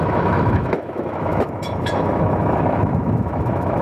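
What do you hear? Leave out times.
Fire engine (pumper) diesel running steadily as the rig pulls up and waits at the hydrant.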